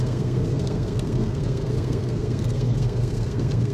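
Steady in-cabin car noise while driving on a wet road: a constant low engine hum with the hiss of tyres on the wet surface.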